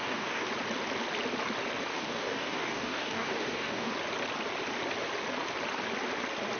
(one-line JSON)
{"title": "Lost Maples State Park, TX, USA - Lost Maples Rocky Rivulet", "date": "2015-10-25 22:00:00", "description": "Recorded with a pair of DPA 4060s into a Marantz PMD661", "latitude": "29.83", "longitude": "-99.59", "altitude": "592", "timezone": "America/Chicago"}